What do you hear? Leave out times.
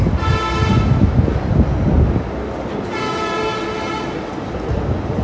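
Two long, steady-pitched horn blasts.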